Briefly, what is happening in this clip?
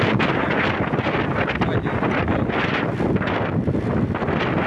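Steady wind buffeting the microphone of a moving motor scooter, with the scooter's engine and road noise underneath.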